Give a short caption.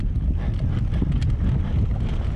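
Mountain bike descending rough dirt singletrack at speed: steady wind buffeting on the camera microphone, with tyres rolling over dirt and the bike's frame and chain rattling and clattering over rocks and roots.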